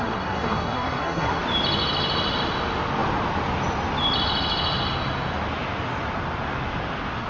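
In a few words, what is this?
ambient noise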